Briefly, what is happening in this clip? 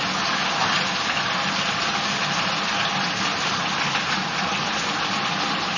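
Sliced pumpkin and potato frying in mustard oil in a pan, a steady, even sizzle.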